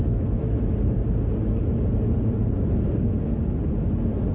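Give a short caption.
Car driving at steady road speed, heard from inside the cabin: an even engine drone with tyre and road rumble.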